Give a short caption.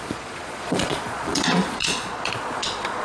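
Morgan G-100T pneumatic injection press making a shot.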